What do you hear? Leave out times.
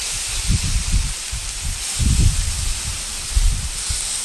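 Marinated chicken drumsticks sizzling on a hot oiled iron griddle over a wood fire: a steady hiss that swells briefly a few times.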